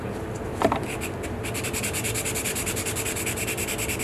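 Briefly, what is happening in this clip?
A sanding stick rubbed in fast back-and-forth strokes over a facet of a UV-cured resin 3D-printed diamond model, smoothing its printed surface. The strokes stop briefly a few times, with a few small knocks from handling.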